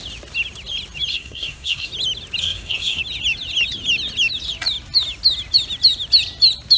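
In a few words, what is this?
duckling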